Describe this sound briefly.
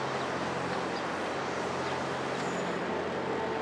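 Steady outdoor traffic noise with a low, even engine hum underneath.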